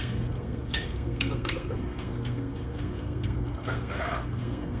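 A few sharp clicks and clacks of kitchen utensils being handled, the loudest right at the start and three more within the next two seconds, over a faint steady low hum.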